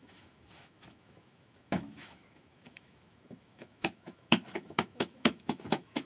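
Thin flatbread dough slapped back and forth between the palms: a steady run of sharp slaps, about three a second, starting about four seconds in and growing louder. A single knock comes a little before the slaps.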